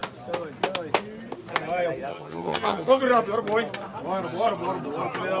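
Men's voices talking and calling out together, growing louder toward the end, with a string of sharp smacks scattered through the first half.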